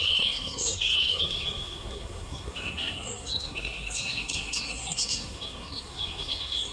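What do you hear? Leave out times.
Birds singing and chirping.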